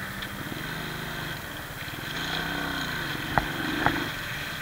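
Motorcycle engine running at low speed, its pitch shifting slightly as the bike rolls through a toll lane, with two sharp clicks about half a second apart a little past halfway.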